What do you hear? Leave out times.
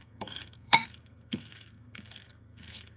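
A metal utensil mashing and stirring boiled eggs, sweet corn and mayonnaise in a ceramic bowl.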